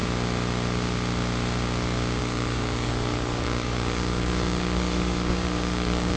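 Steady electrical hum over a constant hiss, unchanging throughout: the background noise of a film transfer with no real soundtrack, not the aircraft itself.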